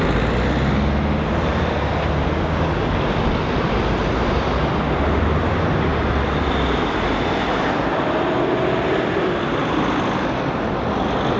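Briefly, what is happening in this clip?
City street traffic: cars driving past close by in a steady wash of road noise.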